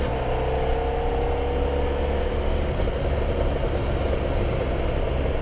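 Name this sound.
motorcycle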